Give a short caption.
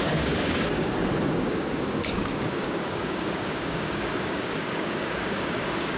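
Creek water rushing over rocks in a fast riffle, steady and fairly loud.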